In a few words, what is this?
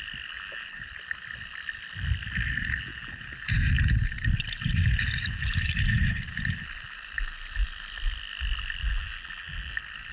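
water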